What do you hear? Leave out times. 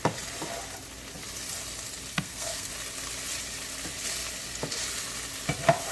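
Ground beef sizzling in a nonstick frying pan while a spatula stirs it, with irregular scrapes and taps of the spatula against the pan.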